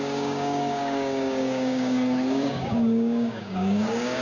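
Rally car engine revving hard under load, its pitch sagging slowly, then dipping sharply twice, about three and three and a half seconds in, before climbing again, with tyre squeal as the car slides through the bend.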